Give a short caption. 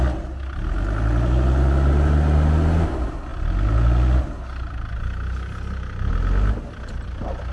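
Off-road 4x4's engine revved again and again under load, each rev rising in pitch. There are two clusters of revs, with quieter running between them.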